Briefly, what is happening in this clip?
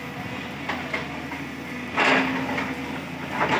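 Excavator's diesel engine running steadily as it digs a trench, with a few louder rushes of noise from the machine working.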